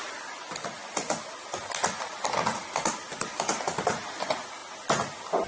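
Typing on a laptop keyboard: a run of irregular key clicks, ending with one louder keystroke about four and a half seconds in.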